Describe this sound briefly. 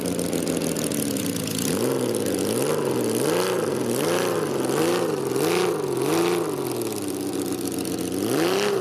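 Custom motorcycle engine idling and being revved with throttle blips.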